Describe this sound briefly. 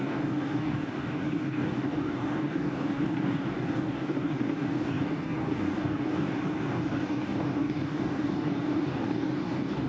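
Steady cabin noise of a Boeing 757 in flight, heard from a window seat over the wing: its Rolls-Royce engines and the airflow give a constant low hum under a hiss.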